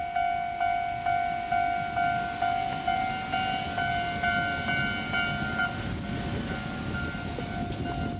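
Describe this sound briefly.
Enoshima Electric Railway train running with a dense wheel-and-rail rumble.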